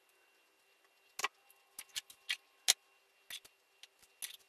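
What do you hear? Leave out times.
Scattered clicks, taps and light scrapes of a spatula against a stainless-steel Thermomix mixing bowl as whipped egg whites are scooped out over a cake.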